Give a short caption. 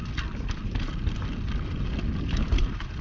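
Mountain bike riding down a rough dirt trail: tyres rolling over dirt and rocks under a steady low rumble, with frequent clicks and clatter from the bike over bumps.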